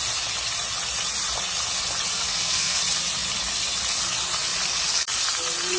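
Hilsa fish heads frying in hot oil in a karai, a steady sizzle, with a sudden brief break just before five seconds in.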